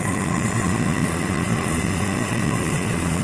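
Car engine idling, a steady low hum heard from inside the cabin, with a faint steady whine above it.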